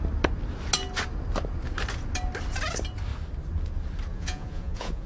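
Chrome-plated 7-inch stiletto heels of platform sandals clacking on concrete as the wearer walks, a sharp click with a short ringing tone at each step, with a pause in the steps a little after two and a half seconds in.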